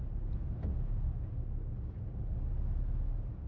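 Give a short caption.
Steady low rumble of a small workboat underway.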